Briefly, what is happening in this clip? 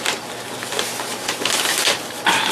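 Newspaper packing paper rustling and crinkling in short, irregular bursts as hands shift it around inside a cardboard box.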